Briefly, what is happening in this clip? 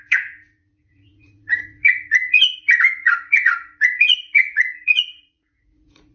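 Yellow-vented bulbul (trucukan) singing: loud, bubbly warbling phrases broken by long, rapid rattling trills (the 'ropel').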